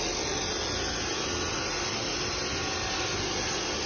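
A power tool running steadily and loudly without a break.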